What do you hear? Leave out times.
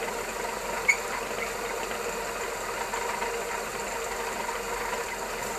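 Motor-driven warp beaming machine running steadily, its belt and pulley turning the beam as warp yarn winds onto it, giving an even mechanical hum.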